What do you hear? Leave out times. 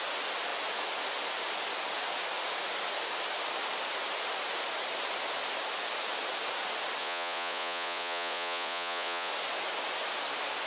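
Steady, unbroken rush of river water pouring over a waterfall and rapids.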